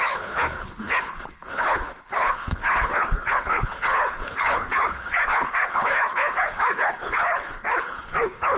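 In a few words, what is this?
dog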